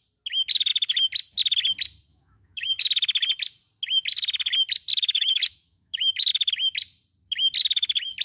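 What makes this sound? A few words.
bird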